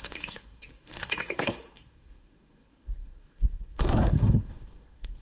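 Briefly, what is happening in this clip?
European goldfinch bathing in a shallow metal dish of water.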